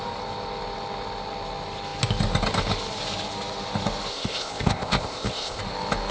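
Electric hand mixer switching on and running steadily at medium-high speed, its wire beaters creaming butter and sugar in a glass bowl. From about two seconds in, the beaters knock and rattle irregularly as they break up the lumps of butter.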